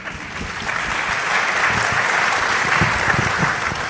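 Audience applauding, building over the first couple of seconds and dying away near the end.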